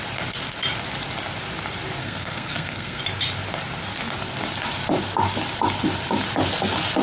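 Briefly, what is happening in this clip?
Chopped shallots and curry leaves sizzling in oil in a nonstick kadai.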